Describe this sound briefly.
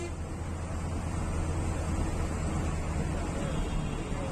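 Bus engine and road noise heard from inside the bus: a steady low rumble under a hiss of tyres and wind.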